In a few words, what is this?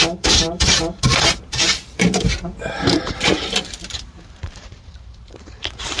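wire brush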